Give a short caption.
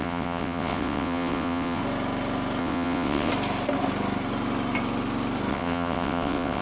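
Small gas engine of a Red Rock mini towable backhoe running steadily under load, driving the hydraulics as the boom and bucket dig. A few brief scrapes and knocks come from the bucket working mud and rock.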